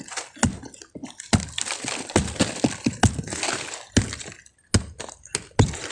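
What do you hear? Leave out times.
Machete blade chopping into packed earth around a tree's base.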